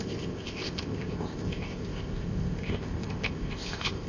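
Someone chewing a bite of sauced fried chicken wing close to the microphone: wet mouth sounds with a few sharp crunches, one about a second in and two near the end.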